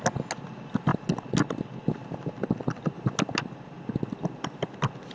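Irregular light clicking at a computer, about three or four clicks a second with uneven gaps.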